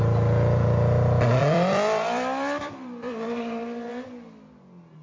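Honda Civic hatchback's four-cylinder engine held at steady high revs on the line, then launching. Its pitch climbs, dips briefly at a gear change about two and a half seconds in, climbs again, then falls away and fades as the car pulls off.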